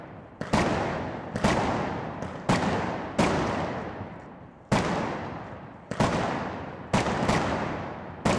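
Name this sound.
firework cake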